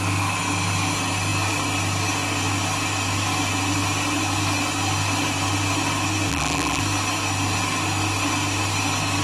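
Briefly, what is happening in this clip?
FDT6000 brake disc lathe running steadily while its cutting tool skims the face of a spinning brake disc: an even motor hum with a high whine over it.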